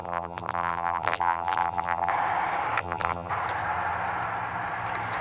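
Plastic dashboard side trim panel being pried and pulled loose with a plastic trim removal tool: scattered small clicks and scrapes over a steady background hiss.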